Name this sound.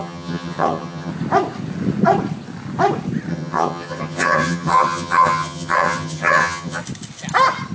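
dog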